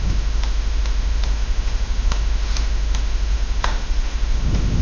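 A stylus tapping against an interactive display screen while drawing a dashed line: about a dozen light, sharp ticks at uneven spacing, over a steady low hum.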